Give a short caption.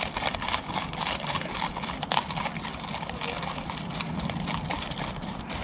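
Hooves of two ridden horses clip-clopping at a walk on a gravel track, moving away, a quick irregular run of light crunchy hoof falls.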